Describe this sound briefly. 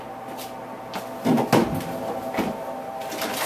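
Plastic picnic coolers being handled.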